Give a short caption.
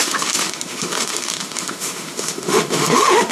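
Rustling and crinkling of a nylon shoulder bag's fabric as hands push things into its pocket and open it out.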